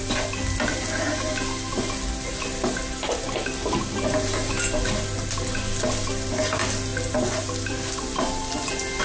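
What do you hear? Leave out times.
Wooden spatula stirring and scraping chopped onion, green chilli and curry leaves frying in oil in a pan, the food sizzling, with irregular scrapes and taps against the pan. A steady low hum runs underneath.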